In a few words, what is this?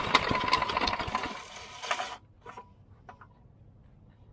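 pull starter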